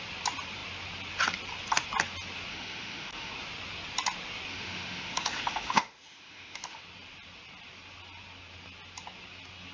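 Computer mouse clicking: sharp single clicks and quick pairs scattered through, over a steady hiss and low hum that drop away suddenly about five and a half seconds in.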